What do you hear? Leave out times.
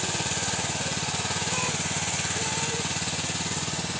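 Tiger GT 800 mini cultivator's small petrol engine running steadily with an even, fast chugging as its tines work through dry soil.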